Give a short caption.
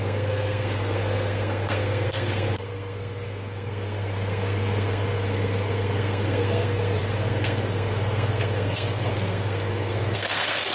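Kitchen cooking sounds over a steady low hum.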